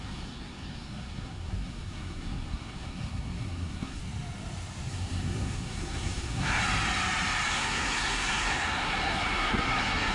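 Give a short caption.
GWR Manor class 4-6-0 steam locomotive 7828 Odney Manor running into a station, its low rumble growing louder as it comes alongside.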